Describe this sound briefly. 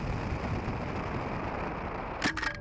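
Loud, steady rushing roar on a high-power rocket booster in flight.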